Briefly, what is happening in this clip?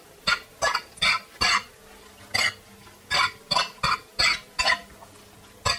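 Two metal forks tossing a salad in a ceramic bowl.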